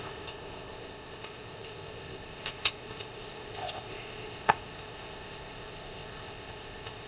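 Steady electrical hum and hiss from the recording gear, with two short sharp clicks about three and five seconds in as the small bottle and its cap are handled on a wooden desk.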